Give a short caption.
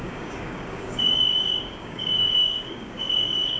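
LRT car door-warning chime.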